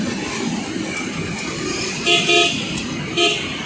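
Steady road and engine rumble heard from inside a moving car, with a vehicle horn giving two quick toots about two seconds in and one more about a second later.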